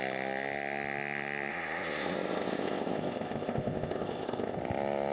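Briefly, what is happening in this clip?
Two-stroke chainsaw engine driving a home-built chopper scooter, running continuously with its pitch rising and falling as the throttle changes.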